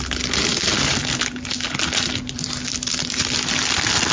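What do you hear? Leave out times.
Clear plastic bag crinkling and rustling as hands work it open and pull out the contents.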